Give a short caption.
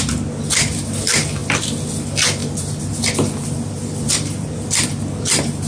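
Kitchen scissors snipping through spring onion stalks.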